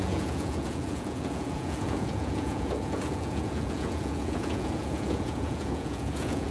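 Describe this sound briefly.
Malkit combine harvester running while harvesting maize.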